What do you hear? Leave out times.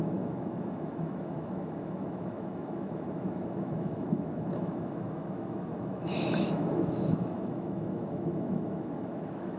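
Interior driving noise of a Toyota Corolla 125h hybrid at road speed: a steady rumble of tyres and wind.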